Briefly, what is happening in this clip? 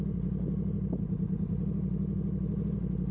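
2015 Yamaha R1's crossplane inline-four engine running as the bike is ridden.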